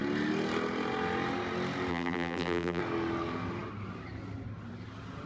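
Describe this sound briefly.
A Toyota Altezza and a Nissan Skyline R32 drifting. Their engines rev up and down again and again while the tyres squeal and skid.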